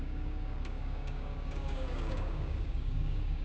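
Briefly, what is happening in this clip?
Kobelco 140 excavator's diesel engine running steadily, heard from inside the operator's cab.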